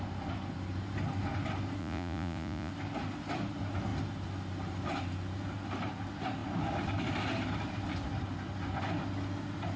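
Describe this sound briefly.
Komatsu PC210LC crawler excavator's diesel engine running steadily while it digs a rocky hillside, with frequent sharp knocks and clanks from the working bucket and boom.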